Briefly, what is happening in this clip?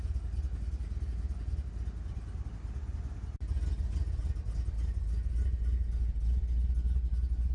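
1970 Plymouth Barracuda's 440 cubic-inch Six Barrel V8, with three two-barrel carburetors, running at idle: a steady deep rumble.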